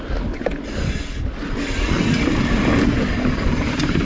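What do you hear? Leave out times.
Mountain bike being ridden over a rough, technical dirt trail: a continuous rumble and rattle from the tyres and frame, broken by frequent sharp knocks as it hits bumps.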